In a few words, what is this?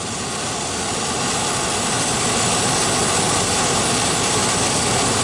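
balloon burner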